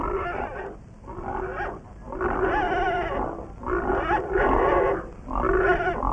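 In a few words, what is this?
pig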